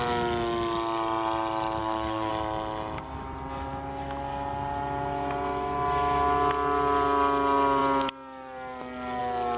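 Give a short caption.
Single-cylinder two-stroke Zenoah G62 gas engine and propeller of a giant-scale RC airplane in flight.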